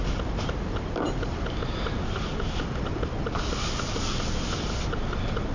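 A short knock about a second in, then a kitchen towel wiping oil into a bamboo cutting board: a dry rubbing swish that starts about three and a half seconds in, breaks off briefly and resumes.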